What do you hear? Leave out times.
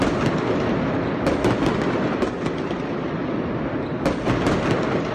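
Many fireworks going off at once over a city: a continuous rumble of overlapping bangs and crackling.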